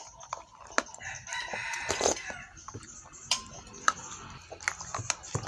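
A rooster crows once in the background, about one and a half seconds in, the loudest sound here. Around it come scattered sharp clicks of a metal spoon knocking ice in a plastic cup.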